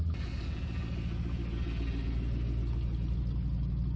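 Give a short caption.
Classic car's engine running steadily at low revs across several short takes, with some revving, as the car is driven and backed in; the exhaust leaks at its unwelded joints.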